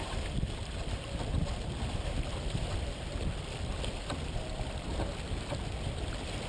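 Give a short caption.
Water rushing and splashing along the hull of a heeled sailboat under sail, with wind buffeting the microphone as a low rumble.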